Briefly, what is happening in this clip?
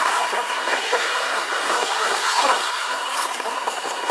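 Snap-off utility knife blade drawn along a steel ruler, cutting through foam board with a faint scraping, over a faint steady high hum.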